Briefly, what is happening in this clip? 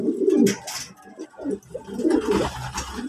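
Racing pigeons cooing: low, warbling coos that follow and overlap one another, with a few short sharp clicks among them.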